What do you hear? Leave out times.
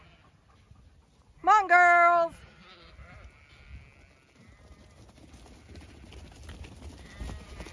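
Zwartbles hoggets bleating.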